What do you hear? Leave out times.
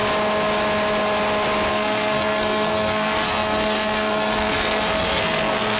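Electric motor and propeller of a ParkZone F-27B Stryker foam flying wing whining in flight, heard through a camera taped to the plane, over loud wind rush.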